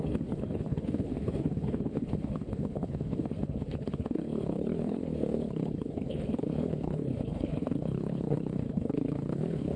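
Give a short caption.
Honda CRF450R dirt bike's single-cylinder four-stroke engine running under load, heard from a helmet-mounted camera.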